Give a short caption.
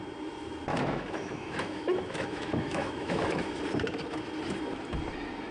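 Hands moving a plastic engine air intake duct and wiring harness under a car's hood: scattered plastic clicks, knocks and rustling.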